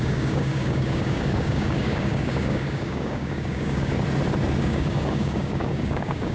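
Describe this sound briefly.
Motorboat engine running steadily with the boat underway, over the rush of water from the wake and wind buffeting the microphone.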